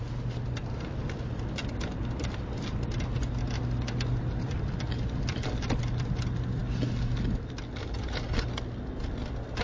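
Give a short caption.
A vehicle running steadily, with a low hum and road or rattling noise.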